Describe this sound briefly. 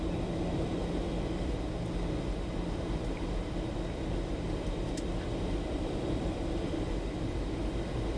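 Steady in-cabin noise of a Boeing 737-800 descending: the rumble of airflow and its CFM56-7B turbofan engines.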